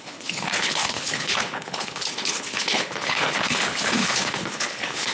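Crinkling and rustling of a sheet of tear-proof paper, a cross stitch paper pattern, being handled, folded and tugged, in irregular bursts.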